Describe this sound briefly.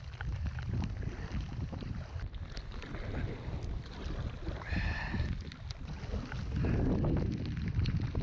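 Strong wind buffeting the microphone while a canoe is paddled through choppy water, with water splashing around the hull.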